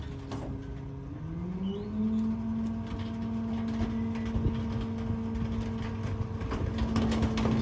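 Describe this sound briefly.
Garbage truck engine revving up and holding high while the hydraulic packer runs, with cracking and crunching of debris being compacted.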